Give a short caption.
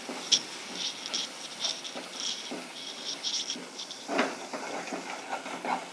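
Wooden spatula stirring and scraping a thick spice paste with roasted gram flour in oil in a nonstick saucepan.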